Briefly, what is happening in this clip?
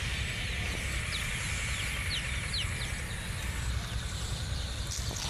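Open-air field ambience: a low wind rumble on the microphone.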